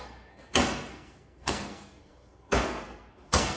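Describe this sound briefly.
A cloth being whacked against wooden bed slats to dust them.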